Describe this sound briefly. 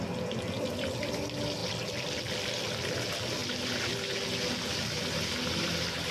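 Hot oil sizzling and bubbling in a wok over a gas wok burner.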